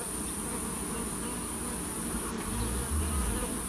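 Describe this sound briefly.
Carpathian honeybees buzzing steadily around an opened hive.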